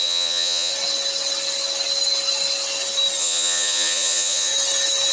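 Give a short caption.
Axminster Trade AT406SS scroll saw running, its spiral blade cutting a thin wooden panel, together with the steady hiss and high-pitched whine of a small craft extractor drawing air through the saw table.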